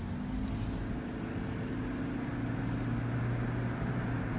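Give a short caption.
Car engine and tyre noise heard from inside the cabin while driving.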